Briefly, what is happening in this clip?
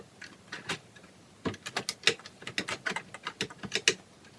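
Screws being undone with a small screwdriver on a cassette deck's front panel.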